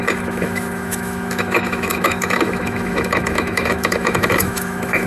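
Scattered small clicks and taps from hands and a screwdriver working the wiring at a dishwasher's electrical connection box, over a steady low hum.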